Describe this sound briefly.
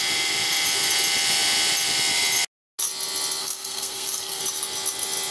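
An electric blower whirs steadily, drawing the fire of a miniature steam locomotive's butane gas burner while the boiler raises steam, with the burner's rushing flame underneath. The level jumps abruptly a couple of times.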